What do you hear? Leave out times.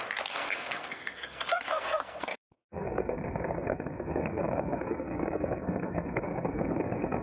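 Skateboard wheels rolling on concrete, with sharp clacks and knocks of the board.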